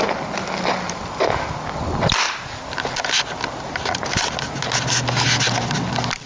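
A toy cap going off with one sharp bang about two seconds in, set off by the spring-loaded hammer of a homemade trip mine when its fishing-line tripwire is walked into. Footsteps crunch on dry, gravelly dirt around it.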